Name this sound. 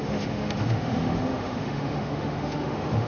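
car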